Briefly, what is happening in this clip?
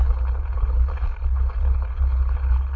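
Steady low rumble of wind and trail vibration on a GoPro's microphone as a mountain bike rolls along a dirt track, with a couple of sharp clicks from the bike or the gravel late on.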